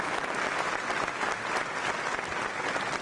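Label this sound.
applause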